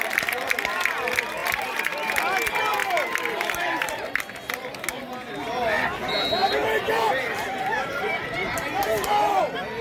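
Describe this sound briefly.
Spectator crowd chatter: many overlapping voices talking and calling out, with no single voice standing out.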